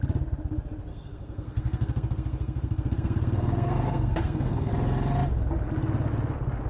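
Royal Enfield Bullet 350's single-cylinder engine running through a free-flow exhaust with an emptied silencer while the bike rides at low speed. The exhaust beat grows louder as the throttle opens about one and a half seconds in, then eases off about five and a half seconds in.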